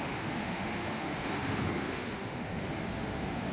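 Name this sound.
sea surf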